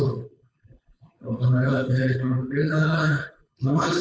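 A man speaking into a microphone: a short phrase, a pause of about a second, then a longer phrase that ends just before the next one starts.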